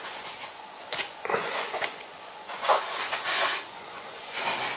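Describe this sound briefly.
Rustling and small clicks of hands handling wires and plastic plug connectors, in five or so short bursts with a few sharp clicks.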